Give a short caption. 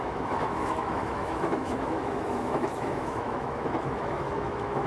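Running sound inside a JR Yokohama Line E233 series electric commuter train: steady rumble of wheels on rail with clicks over the rail joints and faint steady humming tones from the running gear.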